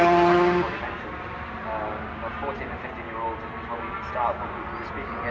Unnamed Road, Derby, UK - British Motorcycle Grand Prix 2004 ... 250 Qualifying ...
British Motorcycle Grand Prix 2004 ... 250 Qualifying ... one point stereo mic to minidisk ... date correct ... time optional ...